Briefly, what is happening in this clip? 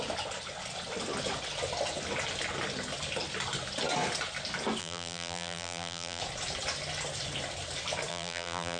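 Tap water running steadily into a sink during hand dishwashing.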